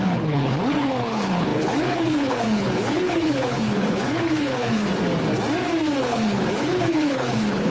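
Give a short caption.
Race car engine revving hard.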